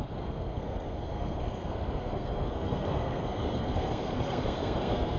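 Strong wind buffeting the microphone over the wash of rough sea swell: a steady, loud rumbling rush with no breaks.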